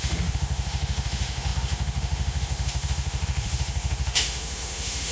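Bajaj BS6 auto rickshaw's single-cylinder four-stroke engine idling with a steady, fast low pulse. There is one sharp click about four seconds in.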